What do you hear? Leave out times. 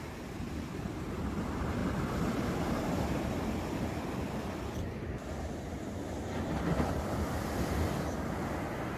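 Rough sea surf breaking on the shore.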